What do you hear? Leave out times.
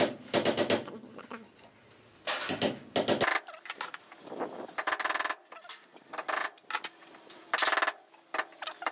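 A hand chisel cutting and scraping out a mortise in a hardwood block held in a metal vise. The sound is a long run of irregular sharp knocks and scrapes in clusters.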